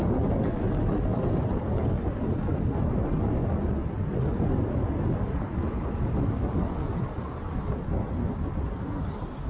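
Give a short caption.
Road noise from a moving car: a loud, steady rumble of tyres and wind.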